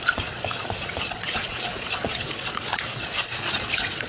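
Wire whisk beating egg yolks smooth in a glass bowl: quick, irregular clicks and taps of the wires against the glass.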